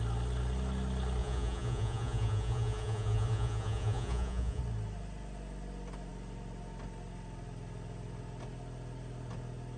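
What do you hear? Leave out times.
Cadillac ATS 3.6-litre V6 engine running just after start-up, heard from under the car by the rear differential and exhaust.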